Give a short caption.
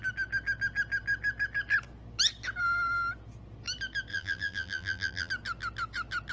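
Cockatiel warbling.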